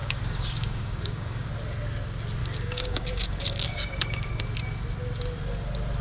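Kittens eating dry cat food from a plastic plate: a patter of small crisp crunches and clicks, busiest about two and a half to four and a half seconds in, over a steady low background rumble.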